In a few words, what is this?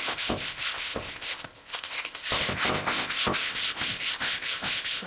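sandpaper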